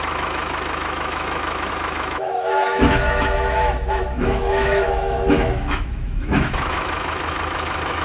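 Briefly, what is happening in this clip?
Train sound.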